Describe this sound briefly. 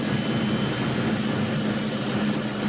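Steady cabin noise of a Jet Provost in flight, heard from inside the cockpit: its Viper turbojet running at a constant setting over rushing airflow, with a thin, steady high whine on top.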